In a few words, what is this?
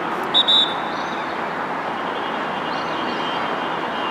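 whistle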